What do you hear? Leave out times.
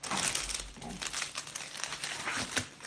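Small plastic bags of diamond-painting resin drills being handled and crinkling, a dense run of small crackles throughout.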